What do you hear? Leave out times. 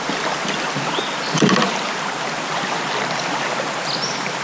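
Handling noise on a plastic sit-on-top kayak.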